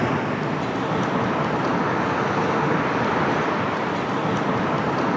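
Steady street traffic noise: a continuous rush of passing road vehicles.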